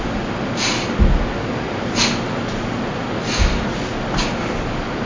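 A man's short, sharp breaths exhaled in rhythm during leg raises, about one every one and a half seconds, some with a soft low thump, over a steady background hiss.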